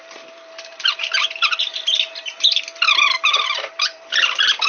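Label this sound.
child squealing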